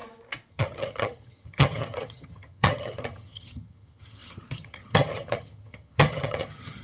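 Scotch Advanced Tape Glider adhesive gun being run along paper mats, a series of sharp clacks about once a second with a short pause in the middle.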